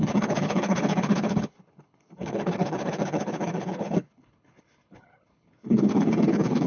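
Handsaw cutting across a wooden door frame's rail in fast back-and-forth strokes. It comes in three spells of about one and a half to two seconds each, with short silences between them.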